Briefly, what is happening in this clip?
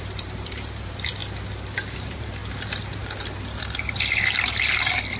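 Water poured in a thin stream into the plastic reservoir of a gravity filter jug, filling it to just above the filter cartridge.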